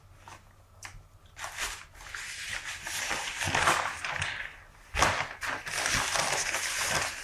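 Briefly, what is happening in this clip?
Newspaper pages being turned and handled, the paper rustling and crinkling in a series of short bursts.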